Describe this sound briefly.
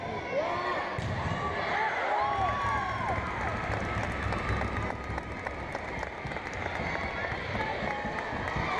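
Volleyball rally on a gym floor: the ball thumping off players' hands and arms, with sneakers squeaking on the hardwood. Spectators and players talk and shout throughout.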